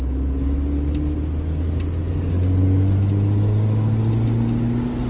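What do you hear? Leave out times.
Car engine heard from inside the cabin, pulling away and accelerating. Its pitch climbs and drops back with each gear change.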